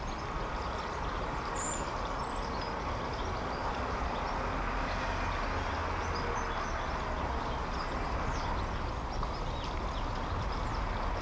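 Outdoor garden ambience: a steady background hiss with a low rumble, and faint high bird chirps now and then, a clearer one about one and a half seconds in.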